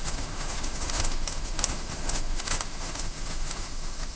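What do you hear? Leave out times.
Traxxas TRX-4M micro RC crawler climbing rough steps: a patter of small clicks and scrapes from its tires on the textured surface.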